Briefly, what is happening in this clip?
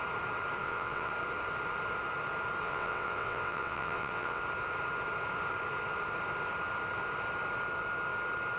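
54 mm model turbojet engine running steadily at about 85,000 rpm.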